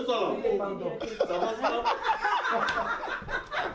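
Several people laughing and chuckling, mixed with bits of talk, as the cast breaks up after a fluffed line.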